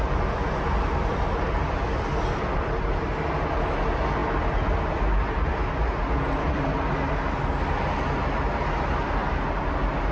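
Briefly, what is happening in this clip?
Steady road traffic: a continuous wash of car and truck engines and tyre noise with a deep low rumble.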